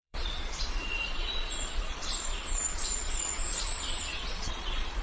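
Several small birds chirping and twittering in high, quick calls over a steady outdoor background hiss and low hum; the ambience starts and cuts off abruptly.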